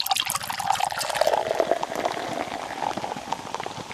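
Beer being poured into a glass, its foam head fizzing and crackling with countless tiny bubble pops; the pour is fullest in the first second and a half, then the fizz thins and fades.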